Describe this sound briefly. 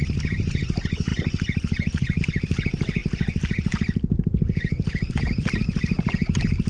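A boat motor running steadily on the water.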